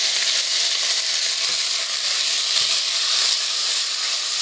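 Pork and kimchi sizzling in a hot frying pan as they are stirred together with a silicone spatula: a steady frying hiss.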